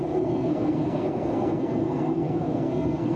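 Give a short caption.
CT251 metro train running through a tunnel: a steady rumble and hum.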